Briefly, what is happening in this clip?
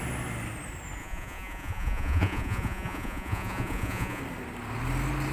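A crawler bulldozer's diesel engine working hard as its blade pushes a log-laden logging truck from behind through mud, the revs rising and falling repeatedly. A high whine rises and falls along with the revs.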